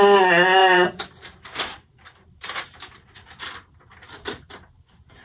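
A held note buzzed on a trombone mouthpiece, its pitch wavering slightly, stopping about a second in; after it only faint clicks and a soft breath.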